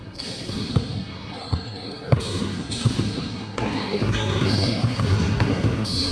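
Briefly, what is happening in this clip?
A basketball dribbling and bouncing on a hardwood gym floor.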